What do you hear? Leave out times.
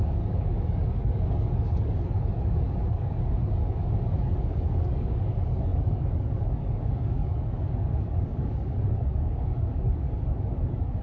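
Steady low road and engine rumble heard from inside the cabin of a vehicle driving along a highway.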